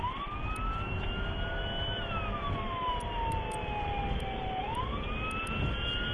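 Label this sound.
police siren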